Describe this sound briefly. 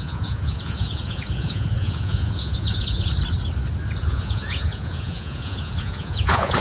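Wild birds chirping and singing in short bursts over a steady low rumble.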